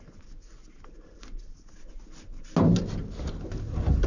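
Rustling of clothing and shoes as a person pulls on a shoe and shuffles across a pickup's ribbed bed liner inside a canopy, with a sharp thump a little under three seconds in.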